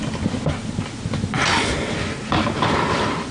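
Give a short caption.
Camera handling noise: scattered light knocks, clicks and rustles as the camera is moved down and repositioned.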